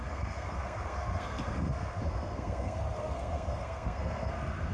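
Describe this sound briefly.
The four turbofan engines of a BAe 146-200 airliner running steadily, heard from beside the runway.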